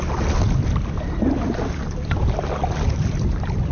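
Wind buffeting the microphone over the wash of sea water against a kayak on open water.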